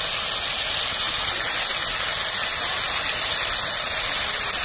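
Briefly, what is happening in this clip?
Masala paste frying in hot oil in a steel kadai, a steady sizzle, with a faint tick or two of the metal spatula as chilli powder is added and stirred in.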